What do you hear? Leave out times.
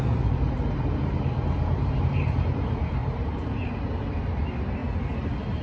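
Otokar Kent C18 articulated city bus heard from inside the rear of the cabin, its engine pulling hard under acceleration with a deep, loud drone and pitch rising and falling through the gears.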